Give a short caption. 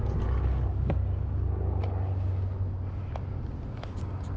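A steady low mechanical hum.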